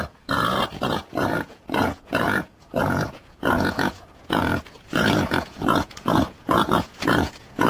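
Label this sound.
wild boar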